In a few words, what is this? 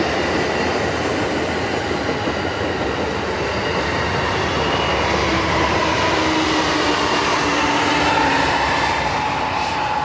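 passenger train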